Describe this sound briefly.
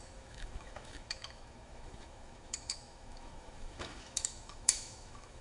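Irregular sharp metallic clicks and clinks, some ringing briefly, from a hand tool working the top-plate bolts on a gas pressure regulator's spring tower as they are tightened down.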